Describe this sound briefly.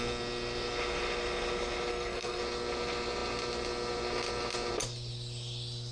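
TIG welding arc buzzing as a nut is welded onto a broken exhaust stud to build it up.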